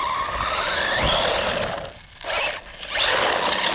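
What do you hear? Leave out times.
Brushless electric motor of an HBX 16889A Pro 1/16-scale 4x4 RC truck whining up and down in pitch in repeated throttle bursts, with the tyres churning over wet ground. There are a few short pauses between the bursts.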